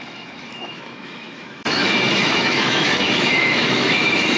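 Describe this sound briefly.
Steady road and engine noise heard inside a moving car's cabin.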